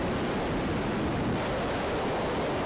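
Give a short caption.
Loud, steady rush of wind on the microphone of a wingsuit pilot's camera in full gliding flight at about 165 km/h.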